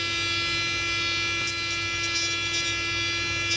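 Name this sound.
rotary tool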